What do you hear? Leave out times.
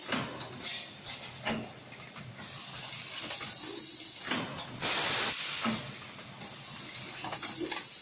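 BM SF 4 automatic blow molding machine cycling.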